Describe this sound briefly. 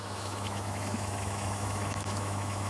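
The OASE AquaOxy 4800 pond aerator's air pump running with a slight, steady hum, just switched on and pushing air to the aerator balls, over faint bubbling from the aeration.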